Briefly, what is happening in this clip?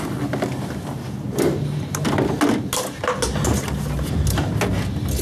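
Scattered light clicks and knocks as hands move wiring and parts in a car's engine bay, over a steady low hum.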